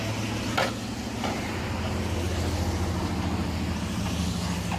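A steady low engine hum with a sharp click about a second in and a fainter one shortly after.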